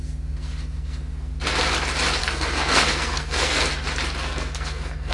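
Plastic bag of dry paper pulp rustling and crinkling as it is opened and handled, starting about one and a half seconds in, over a steady low hum.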